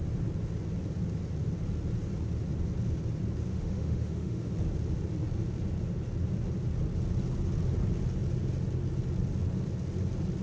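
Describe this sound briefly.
Steady in-cabin drive noise in heavy rain: engine and tyre hum on wet pavement, with rain hitting the windshield and body.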